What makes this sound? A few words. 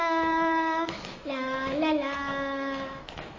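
child singing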